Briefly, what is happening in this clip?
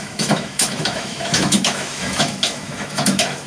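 Irregular metallic knocks, clinks and scrapes of a long steel shaft being pushed and slid through a metal lathe's headstock and steady rest.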